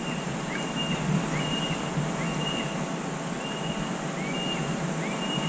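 A bird calling steadily: a series of faint, short, high whistled notes, about two a second, a brief rising-and-falling chirp alternating with a short level whistle.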